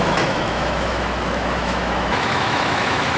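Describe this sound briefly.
Diesel semi truck running at idle: a steady engine rumble under a hiss.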